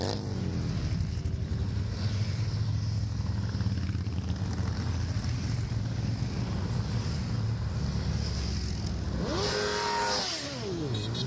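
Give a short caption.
Motorcycles riding past one after another in a long column, their engines running continuously, with the pitch dropping as each close bike goes by.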